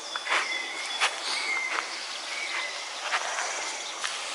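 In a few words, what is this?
footsteps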